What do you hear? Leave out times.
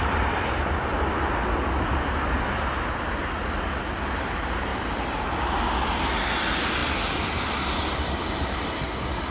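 Airbus A330-900neo's Rolls-Royce Trent 7000 jet engines at takeoff thrust during the takeoff roll: a loud, steady rush of jet noise over a deep rumble, fading slowly as the aircraft accelerates away.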